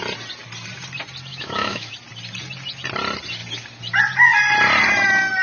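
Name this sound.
pig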